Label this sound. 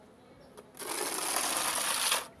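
trowel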